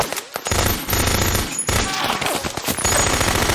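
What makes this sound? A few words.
machine gun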